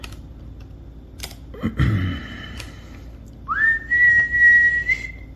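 A man whistles one note, sliding up into it and holding it steady for about a second and a half. Before it come a few soft computer keyboard and mouse clicks.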